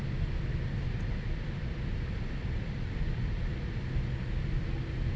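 Cabin noise of a Boeing 787-8 taxiing, heard inside by the window: a steady low rumble with a hiss above it from its General Electric GEnx engines running at low power.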